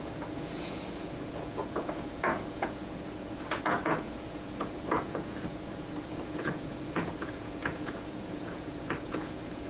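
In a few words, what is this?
battery handling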